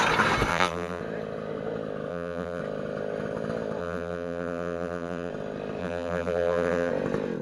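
A felled tree crashes down onto a metal pipe frame, one short loud crash at the start. A chainsaw then runs steadily, swells briefly near the end and cuts off suddenly.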